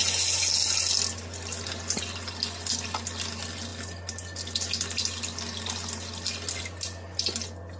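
Hot water being poured into a clear plastic container holding instant coffee and sugar: a steady splashing hiss that stops about a second in. After it come a few faint ticks over a steady low hum.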